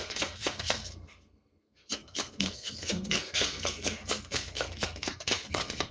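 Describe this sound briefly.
Tarot deck shuffled by hand: long runs of rapid card flicks and clicks. It comes in three spells.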